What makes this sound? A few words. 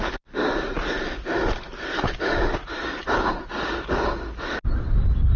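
runner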